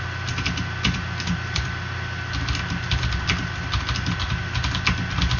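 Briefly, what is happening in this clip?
Typing on a computer keyboard.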